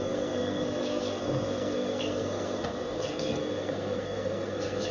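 Steady hum of an industrial sewing machine's 220 V clutch motor running while the machine stands still, with a few faint clicks.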